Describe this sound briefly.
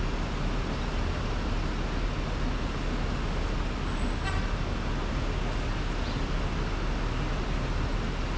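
Steady city traffic and road noise heard while driving, low and rumbling.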